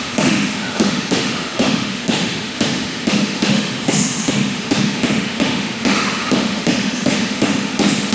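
Basketball being dribbled on a hardwood gym floor, about three bounces a second, each one echoing in the hall. A few short, high sneaker squeaks come in around the middle and near the end.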